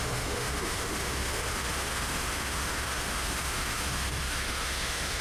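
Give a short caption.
OO gauge model InterCity APT-P train running fast around the layout, giving a steady whirring hiss from its motor and wheels on the rails, with a constant low hum underneath.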